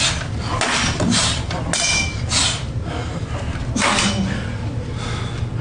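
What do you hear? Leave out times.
Machetes striking round shields.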